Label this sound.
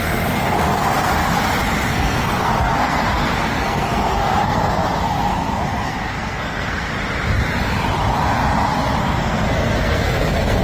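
traffic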